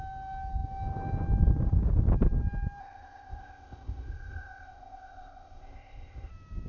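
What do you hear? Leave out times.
Steady high whine of an electric radio-controlled model jet in flight, its pitch sliding slowly lower as it flies.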